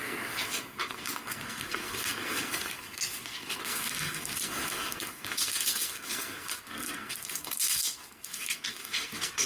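A thin steel bow saw blade being slid out of its packaging and handled: rustling of the wrapper, with scattered light clicks and taps as the blade flexes and knocks.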